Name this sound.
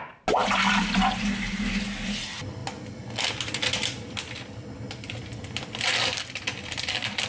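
knife chopping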